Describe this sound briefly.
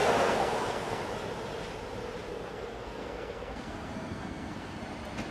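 Long Island Rail Road electric commuter trains.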